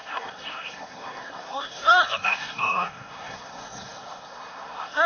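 Several voices calling and shouting from a distance across an open field, the loudest calls about two seconds in and again near the end.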